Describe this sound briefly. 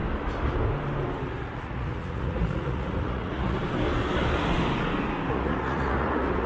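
City traffic noise: a steady low rumble of road traffic with vehicles passing now and then.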